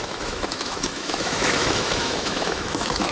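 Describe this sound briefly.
Twigs and brush crackling and snapping as something pushes through undergrowth.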